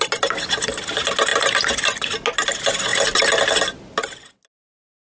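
Raw eggs being beaten in a bowl: a quick run of clicking strokes of the utensil against the bowl, which stops abruptly about four seconds in.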